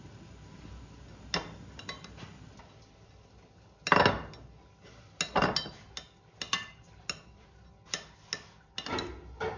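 Metal spoon clinking and scraping against a glass bowl while mashing boiled egg yolks: irregular taps and short scrapes, only a few at first, then coming thick and fast from about halfway.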